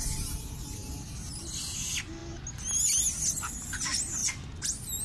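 High-pitched, wavering animal squeals in a few short runs, about three seconds in and again near the end, over a steady low rumble.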